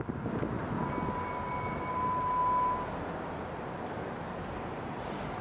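Wind buffeting a camera microphone held outside a moving car, over the car's road noise. About half a second in, a steady high whine sounds for about two seconds.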